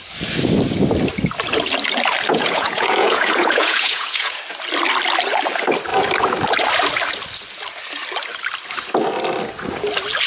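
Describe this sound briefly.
Solo canoe being paddled.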